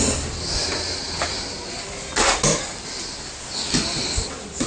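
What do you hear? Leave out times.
Flat mop pushed and knocked about on a wet tiled floor: scattered swishes and knocks.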